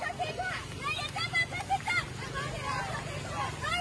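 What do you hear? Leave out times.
A crowd of women chanting protest slogans together in short rhythmic phrases with raised, high voices. A steady low rumble runs underneath.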